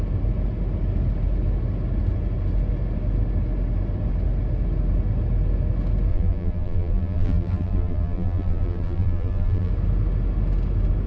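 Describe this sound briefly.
Steady road and engine noise of a car cruising on an expressway, heard from inside the cabin: an even low rumble with tyre hiss from the wet road surface.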